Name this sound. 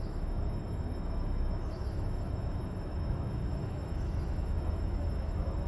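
bird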